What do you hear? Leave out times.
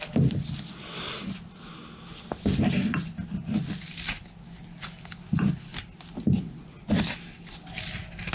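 A carving knife slicing and paring basswood in a series of short, irregularly spaced cuts, each a brief scraping crackle as the blade shears the wood.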